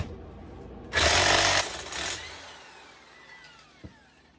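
Corded electric impact wrench on the flywheel nut of a Johnson Evinrude 130 outboard: a sharp click, then the wrench hammering loudly for under a second before its motor winds down with a falling whine that fades out.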